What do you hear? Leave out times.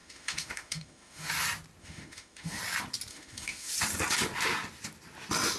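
Utility knife blade drawn along a straightedge, slicing through the silk and paper edge of a mounted painting in several scratchy strokes of varying length.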